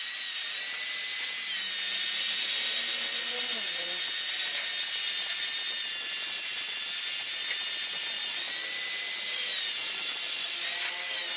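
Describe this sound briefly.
Handheld electric angle grinder running continuously against a rusty steel bar, grinding off heavy rust. Its high steady whine sags briefly in pitch each time the disc is pressed into the metal.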